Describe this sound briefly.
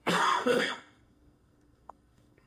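Coughing.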